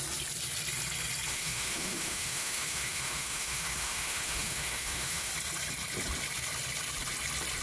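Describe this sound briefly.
Kitchen tap running steadily into a stainless steel sink, the stream splashing into a bowl of cut oxtails as they are rinsed.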